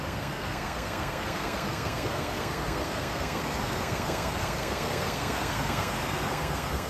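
Steady rushing of flowing river water, swelling a little midway and easing off near the end.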